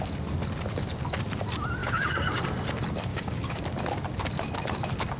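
A horse's hooves clip-clopping on a paved road, the strikes starting about four and a half seconds in, after a short wavering whinny about one and a half seconds in.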